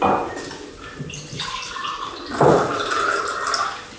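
White wine poured and splashing from a terracotta jug into a clay cup, with a sharp knock about two and a half seconds in.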